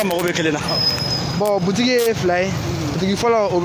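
A man talking, with the hum of street traffic and passing cars and motorbikes behind his voice.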